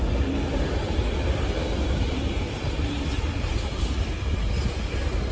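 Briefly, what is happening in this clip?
Container freight train's wagons rolling past on steel rails, a steady low rumble of wheels.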